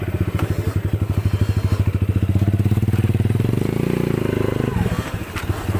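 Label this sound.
motorcycle engine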